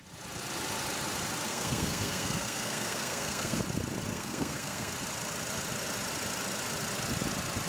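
2007 Chevrolet Colorado's 2.9-litre inline-four engine idling steadily, heard close up under the open hood.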